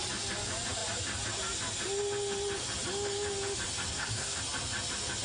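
Steam locomotive B2503, a German-built B25-class rack tank engine of 1902, running with a steady hiss of steam and a fast, even beat. Two short held tones sound in the middle.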